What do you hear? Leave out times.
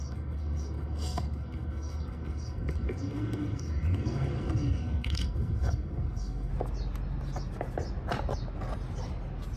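A pedestal fan being taken apart by hand: the wire grilles and plastic blade and hub parts clicking, knocking and rattling as they are handled.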